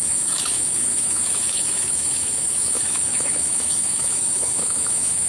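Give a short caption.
Steady high-pitched insect chorus over faint outdoor background.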